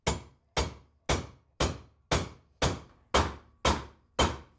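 Ball-peen hammer striking the rivets of a replacement nose sprocket on a steel chainsaw bar, swaging them over a steel backing block. Steady, even blows about two a second, nine in all, each a sharp metal strike with a brief ring.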